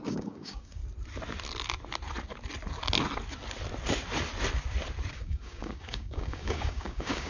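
Sand crunching and a fabric sandbag rustling and crinkling: a scoop of sand goes into the bag, then the bag is gripped and handled to shift the sand inside. A steady low rumble sits underneath from about half a second in.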